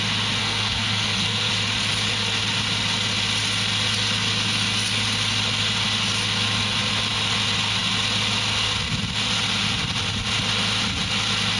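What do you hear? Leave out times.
Tractor engine running steadily while powering a tractor-mounted disc hedger pruning citrus trees.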